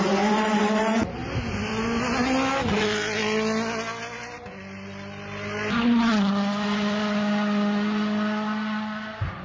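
Rally cars at racing speed, engines revving hard with pitch rising and dropping through gear changes. The sound switches abruptly several times between different cars passing.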